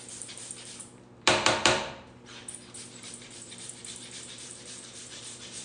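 A hand glitter pump puffing in quick, even squeezes, about four a second, as edible glitter is sprayed onto a cake. About one and a half seconds in, a single loud, brief cry-like sound cuts over it.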